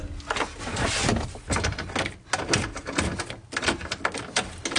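Irregular clunks, clicks and scraping as a Honda Civic Hybrid's IMA battery pack is worked into place in the car's trunk, metal and plastic parts knocking together as it is handled.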